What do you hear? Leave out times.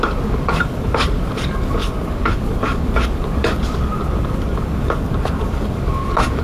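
A spoon stirring thick baked beans in a metal pan, giving irregular light clicks and taps against the pan over a low steady rumble.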